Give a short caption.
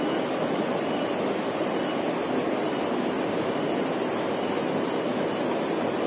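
Small waterfall pouring into a rock pool: a steady, unbroken rush of falling water. Cicadas drone steadily at a high pitch above it.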